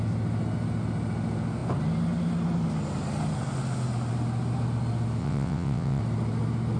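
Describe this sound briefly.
Bugatti Veyron 16.4's quad-turbo W16 engine idling steadily, its note rising briefly with light throttle blips a few times and settling back to idle.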